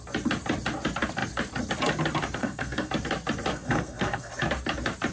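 XGO robot dog's servo-driven legs stepping on a wooden desk as it turns in place: a rapid, steady patter of small clicks and taps, several a second.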